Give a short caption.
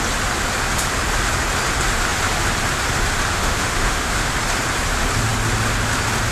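Steady hissing noise, even and unbroken.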